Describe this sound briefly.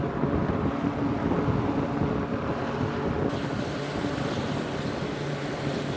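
An E-2D Hawkeye's twin T56 turboprop engines run with the propellers turning, a steady drone with several steady tones.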